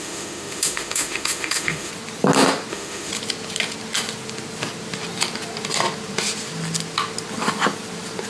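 Thin plastic screen-protector film and its paper backing sheet being handled and peeled apart: scattered crackles and clicks, the loudest a short knock about two seconds in.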